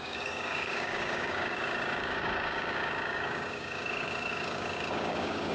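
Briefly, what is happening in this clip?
A few clicks.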